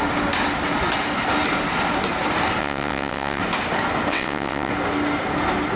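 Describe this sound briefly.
Passenger coaches rolling slowly past, their wheels clicking irregularly over rail joints and points, with a thin steady whine that comes and goes.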